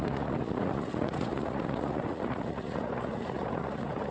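Train running, heard from an open coach doorway: a loud, steady rumble of wheels on the track mixed with wind buffeting the microphone.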